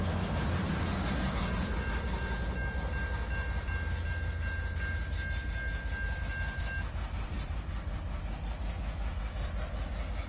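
Freight train cars rumbling and clacking past on the rails, with a level-crossing warning bell dinging steadily until it stops about six and a half seconds in. A lower rumble carries on afterwards.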